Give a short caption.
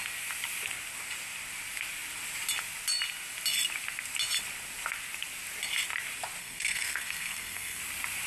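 Gathia (gram-flour noodle strands) deep-frying in a kadhai of hot oil, sizzling steadily. Frequent sharp clicks and a few scrapes come from a perforated metal ladle (jhara) stirring and turning them over in the oil.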